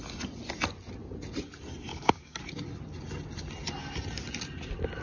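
Paper rustling and crackling as a folded paper instruction leaflet is handled and unfolded by hand, in many small irregular crinkles, with one sharper click a little over two seconds in.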